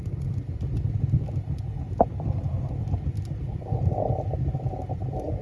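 Wood fire burning in a brick baking oven, split logs catching from an oil-soaked egg-carton fire starter: a steady low rumble of the flames with faint crackles and one sharp pop about two seconds in.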